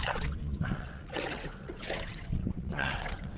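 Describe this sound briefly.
Wind rumbling on the microphone and water sloshing around a small boat.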